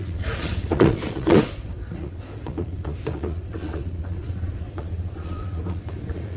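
Two sharp knocks about half a second apart, then light clicks and rustles, as the CNY portable embroidery machine and the thick cap in its hoop are handled at the needle, over a steady low hum.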